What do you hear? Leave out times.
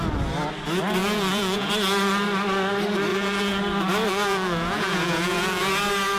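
125cc two-stroke motocross bike engines racing, revving up and down over and over as riders work the throttle.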